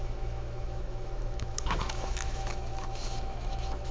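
Steady low hum of room tone, with a faint soft click or two from handling the pages of a hardcover picture book, one about two seconds in.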